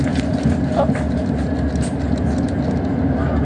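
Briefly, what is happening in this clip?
Interior of a Class 156 Super Sprinter diesel multiple unit on the move: steady drone of the underfloor diesel engine with the rumble and clicks of wheels on rail.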